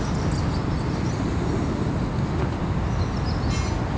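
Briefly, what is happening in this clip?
Steady low outdoor background rumble, with faint high bird chirps now and then.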